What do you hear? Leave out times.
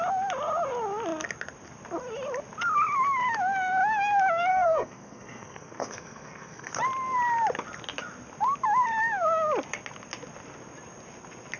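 Kittens growling while eating dry food as a hand touches them: about five whiny, wavering calls.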